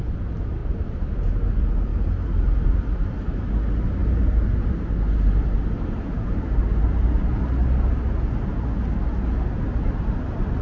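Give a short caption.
Steady city street traffic noise, a low rumble of passing cars.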